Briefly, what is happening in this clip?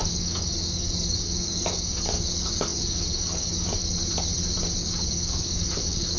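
Steady high-pitched chorus of night insects, crickets, with faint scattered clicks and a low steady hum underneath.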